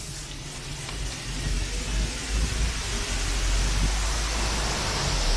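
Street traffic: a vehicle's low rumble with tyre hiss that grows louder over the second half.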